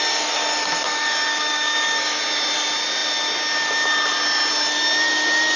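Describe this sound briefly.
Corded handheld car vacuum cleaner running with a steady motor whine.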